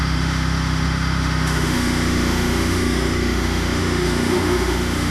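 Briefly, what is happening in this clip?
North Star 3000 PSI, 3 GPM gas pressure washer's engine running steadily.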